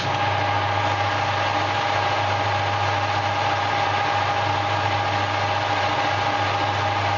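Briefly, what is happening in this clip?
Harrison L5 metal lathe running at a steady speed with a steady high whine over a low hum.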